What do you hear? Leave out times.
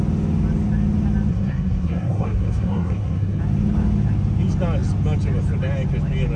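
A 1970 Chevelle SS 454's big-block V8 running steadily as the car cruises, heard from inside the cabin.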